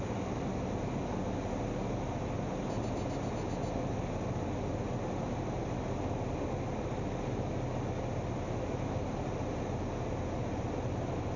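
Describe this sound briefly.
Light aircraft's piston engine and propeller droning steadily in the cabin on a descending approach.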